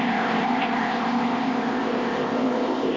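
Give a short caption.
Four-cylinder dirt-track race cars running laps as a pack, their engines making a steady drone that rises and falls slowly in pitch as they go around.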